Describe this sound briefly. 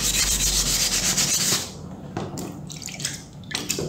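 Copper candlestick bowl being wet-sanded by hand on 1500-grit sandpaper: fast, steady back-and-forth scraping strokes.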